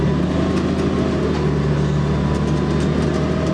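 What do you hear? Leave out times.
Diesel bus engine driven hard, heard from inside the saloon: a loud, steady drone whose note glides and shifts several times as the bus changes speed.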